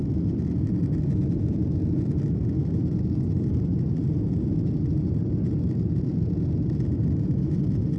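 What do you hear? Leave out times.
Cabin noise of a Boeing 737 jetliner climbing out after takeoff: the engines and rushing air make a loud, steady, low rumble heard from a window seat over the wing.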